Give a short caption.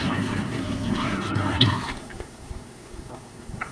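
Kitchen tap running into a stainless steel sink while a knife is scrubbed with a washing-up brush under the stream, with a few sharp clicks.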